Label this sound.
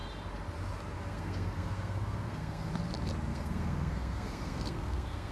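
rumble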